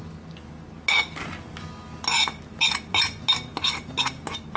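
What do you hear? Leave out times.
Metal spoon clinking and scraping against a ceramic plate and bowl.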